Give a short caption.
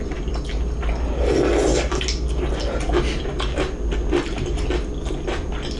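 Close-up mouth sounds of eating cold yeolmu water-kimchi noodles and steamed dumplings.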